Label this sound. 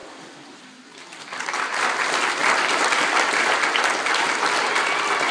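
applause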